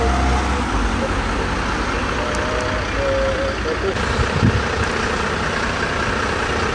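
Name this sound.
vehicle engine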